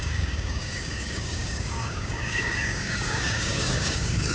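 Steady low rumble of outdoor background noise with a faint hiss, and no distinct calls or knocks.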